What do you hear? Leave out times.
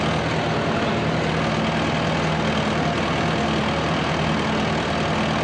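Landini tractor's diesel engine running steadily while driving, heard from the cab.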